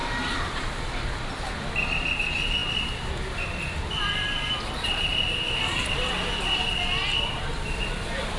Shatian Rd., Shalu Dist., Taichung City - Walking on the road
Firecrackers and fireworks, Traffic sound, Baishatun Matsu Pilgrimage Procession
Taichung City, Taiwan